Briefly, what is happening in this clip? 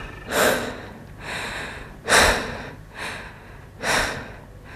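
A person breathing hard.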